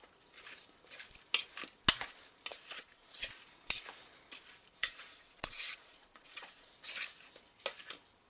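Cauliflower florets being stirred and tossed through a thick flour batter with a utensil, giving irregular clinks and short wet scrapes against the dish, about one or two a second.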